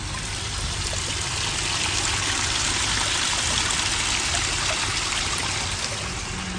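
Running water, a steady rushing hiss that grows louder through the middle and eases off again.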